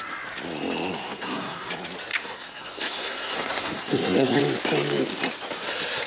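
Sheep bleating in a quivering, wavering voice, with the loudest bleat about four seconds in, over thin bird chirps. There is a single sharp click a little past two seconds.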